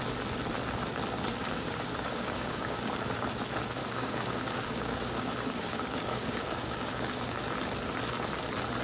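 Beef pot roast simmering in chicken stock in a Dutch oven: a low, steady bubbling and crackle of the braising liquid.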